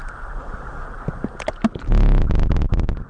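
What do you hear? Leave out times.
Muffled underwater sound from a submerged camera.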